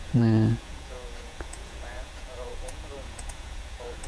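A few faint, sharp computer mouse clicks, after one short spoken word.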